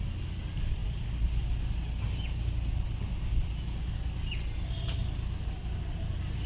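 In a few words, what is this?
bird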